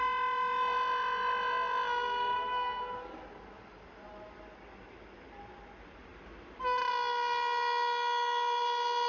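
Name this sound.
train horn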